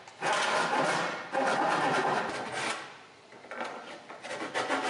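Hand saw cutting a notch into a 2x4, fast back-and-forth strokes rasping through the wood in two spells with a short pause between them.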